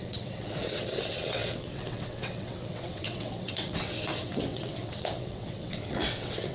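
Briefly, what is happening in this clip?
Eating at the table: chopsticks and utensils clicking and clinking against dishes and an electric hotpot, with short bursts of noodle slurping, over a steady low hum.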